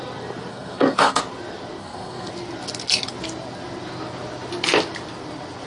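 Eggs cracked against the rim of a stainless steel bowl, their shells snapping open: about five sharp cracks, two close together about a second in.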